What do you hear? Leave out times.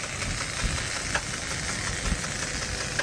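2004 Jeep Liberty's 3.7-litre V6 idling steadily.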